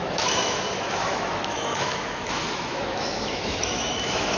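Badminton rally: rackets hitting a shuttlecock back and forth, several sharp hits about a second apart over a steady hall background.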